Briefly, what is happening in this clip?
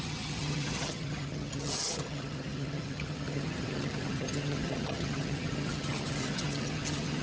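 Steady low rumble of a car's engine and road noise heard from inside the cabin, with scattered short clicks and knocks over it.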